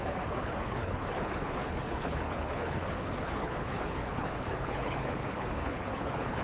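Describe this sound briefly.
Steady road traffic noise from a busy multi-lane city avenue, an even wash of cars and other vehicles running past.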